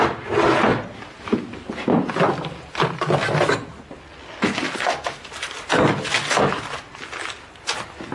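Irregular knocks, thumps and rustles of things being pulled about on wooden shelves and a desk, the loudest about six seconds in.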